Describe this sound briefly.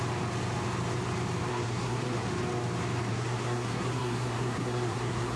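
New Holland FX450 self-propelled forage harvester working at full load, its engine and chopper giving a steady, unbroken drone as it cuts and blows wholecrop wheat, with a tractor running alongside.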